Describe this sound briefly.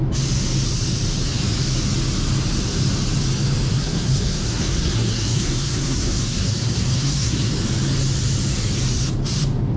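Gravity-feed compressed-air paint spray gun hissing as base coat goes onto a car's boot lid.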